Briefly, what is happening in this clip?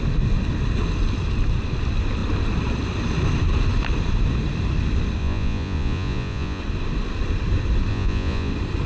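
Wind noise on the microphone over the steady wash of sea surf against rocks, with three faint ticks scattered through.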